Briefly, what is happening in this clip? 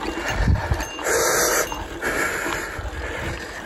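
Mountain bike riding a dirt singletrack.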